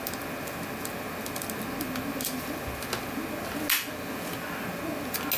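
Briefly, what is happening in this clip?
Lock pick ticking and scraping on the pins of a cross-key padlock's cylinder, in light irregular clicks.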